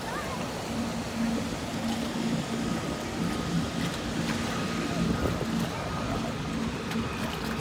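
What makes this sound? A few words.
boat engine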